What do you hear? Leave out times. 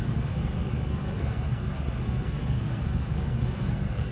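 NI Railways Class 3000 (CAF C3K) diesel multiple unit under way, heard from inside the passenger carriage: a steady low rumble of the underfloor diesel engines and the wheels running on the track.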